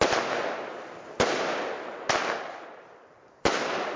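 Bonfireworks 'Midnight Delight' 16-shot firework cake firing its shots: about five sharp bangs in quick succession, each fading away over about a second before the next.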